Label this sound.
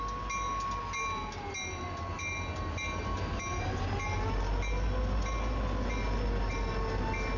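diesel locomotive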